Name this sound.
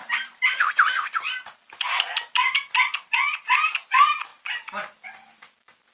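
puppy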